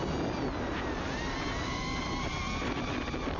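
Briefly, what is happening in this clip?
FPV racing drone's propellers whining, the pitch rising and falling constantly with throttle, over a steady rush of wind and dirt bike engines running.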